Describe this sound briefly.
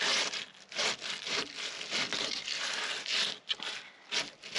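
Fillet knife sawing between a fish fillet's tough skin and its meat against a plastic cutting board, a run of irregular rasping strokes as the skin is cut away.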